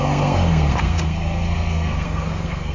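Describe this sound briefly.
Car engine running at low speed as a tyre rolls over small objects on asphalt.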